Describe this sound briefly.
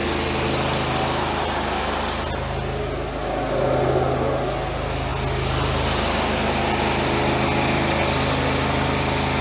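Engine-driven high-pressure drain jetter running steadily under load while its hose jets out a grease-clogged sink drain pipe.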